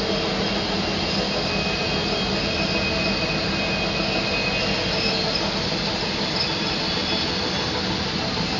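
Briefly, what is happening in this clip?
Milwaukee Road 261, a 4-8-4 steam locomotive, passes close by hauling its excursion train.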